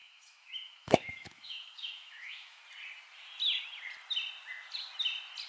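Birds calling: a run of short chirps and quick rising and falling whistled notes over a steady hiss, with two sharp knocks a little over half a second in.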